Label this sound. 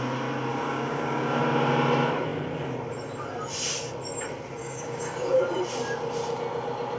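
bus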